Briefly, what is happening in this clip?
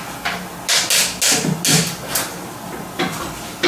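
Small clicks and knocks of a chrome shower-mixer fitting being turned and threaded on by hand, hand-tight only since it seals with a rubber packing. The clicks are scattered.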